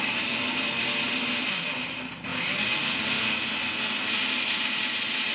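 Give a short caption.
Electric mixer grinder running, its steel jar grinding tomatoes, onion and spices into a wet masala paste.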